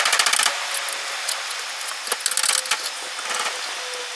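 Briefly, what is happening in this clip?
Perforated galvanised steel strapping clinking, clicking and rattling as it is uncoiled and worked with hand tools into a pea clip.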